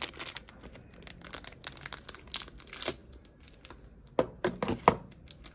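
A foil Betapac curry powder packet crinkling and tearing in the hand as the powder is shaken out: a dense run of crackly rustles for about three and a half seconds, then a few sharper crackles about four and a half seconds in.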